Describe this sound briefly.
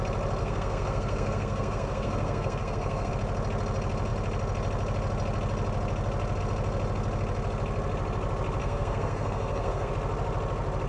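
Kohler 17 hp diesel engine of a Wood-Mizer LT15 sawmill running steadily at an even speed.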